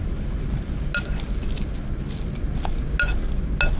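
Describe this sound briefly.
Metal spoon clinking against a glass mixing bowl while mashing tape (fermented cassava).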